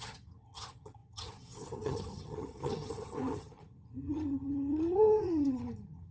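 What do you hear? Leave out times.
Close-up eating of tam sua, spicy pounded salad with khanom jeen rice noodles, fresh shrimp and crisp raw vegetables.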